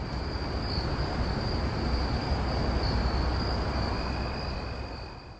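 Night ambience: a steady high-pitched insect trill over a low rumbling noise, swelling slightly and then fading out near the end.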